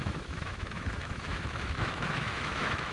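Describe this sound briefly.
Wind buffeting the microphone with a low rumble over the steady hiss of choppy, wind-driven water.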